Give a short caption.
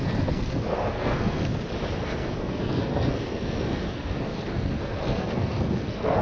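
Strong wind buffeting an action camera's microphone over the rush and hiss of water streaming past a windsurf board planing at speed.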